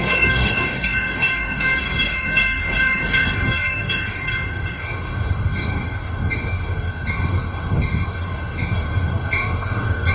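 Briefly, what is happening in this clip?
Diesel freight locomotives rumbling as a train approaches, the bell ringing in steady, evenly spaced strokes.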